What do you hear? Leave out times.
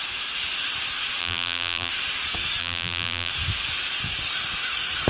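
A large flock of birds in a wetland impoundment calling all at once, a dense, unbroken chorus, really loud. A few faint knocks from handling the camera come through it.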